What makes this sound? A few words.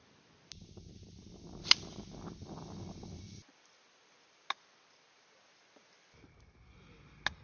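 golf club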